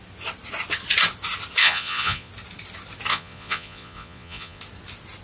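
Craft knife scoring and cutting through the plastic outer tube of a snake pushrod: faint scrapes and small clicks, busiest in the first half and thinning to a few scattered ticks.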